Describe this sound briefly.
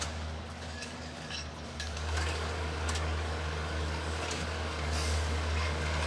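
Diesel rail maintenance machines running during tie replacement.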